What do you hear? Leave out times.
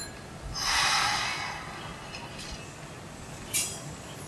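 Hanshin electric train letting out compressed air.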